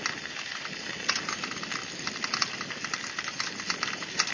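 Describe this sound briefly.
Bicycle tyres rolling over a gravel path: a steady crunching hiss dense with small clicks and crackles.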